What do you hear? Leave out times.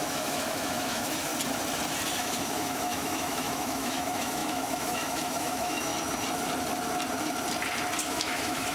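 Vertical ring-die centrifugal pellet mill running under load, pressing bamboo sawdust into pellets. A loud, steady mechanical noise with a constant whine.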